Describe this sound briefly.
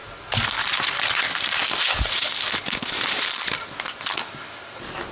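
Crinkling plastic packaging: a clear zip-lock bag of parts being handled and opened.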